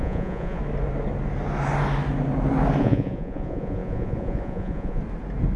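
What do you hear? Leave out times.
Car engine heard from inside the cabin while driving, with tyre and road noise throughout.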